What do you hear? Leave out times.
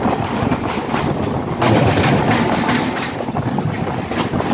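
Mumbai suburban local train running along the track, heard from its open doorway: wheels clicking over the rails under a steady rush of wind on the microphone.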